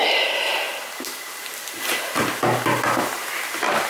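Glue-and-borax slime squeezed and kneaded between hands: a few faint, soft, irregular squishes and taps, mostly in the second half.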